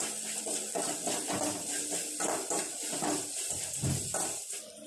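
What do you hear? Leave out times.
A metal spatula scraping and clanking against a metal kadai as shallots and spices are stirred in hot oil, with a steady sizzle underneath.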